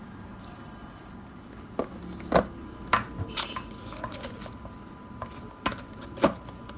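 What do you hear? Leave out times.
Unboxing handling noises: a cardboard smartphone box and its paper leaflets rustling, with scattered sharp clicks and taps as the phone and its accessories are picked up and set down. A faint steady whine runs underneath.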